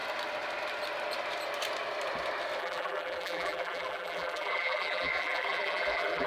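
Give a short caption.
O-gauge three-rail model trains running on a layout: a steady rolling noise of wheels on the metal track.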